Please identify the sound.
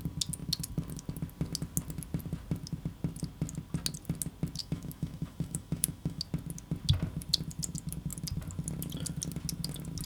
Sound effects > Objects / House appliances
Llave de agua en lavaplatos Valparaiso
Percussive pattern of water on a sink.
water, Chile, Valparaiso, South, America, field, sink, recording